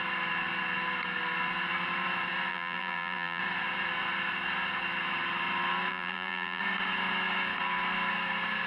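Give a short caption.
Snowmobile engine running steadily at trail-riding speed.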